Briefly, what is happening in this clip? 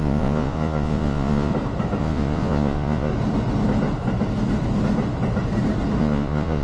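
Commuter electric trains passing along the tracks, wheels clattering on the rails with a heavy rumble.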